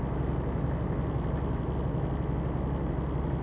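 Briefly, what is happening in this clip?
Steady low drone of a semi-truck's engine and road noise heard inside the cab at highway speed, with a few faint ticks or rattles.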